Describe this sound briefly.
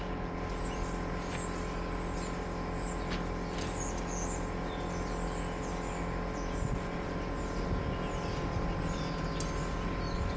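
Birds chirping over a steady mechanical hum, with a few faint clicks.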